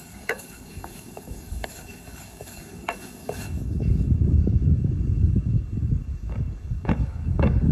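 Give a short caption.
Fresh green tea leaves being roasted in a hot stone pot, stirred and tossed with a wooden spatula: irregular sharp clicks of the spatula against the stone over a low steady hiss.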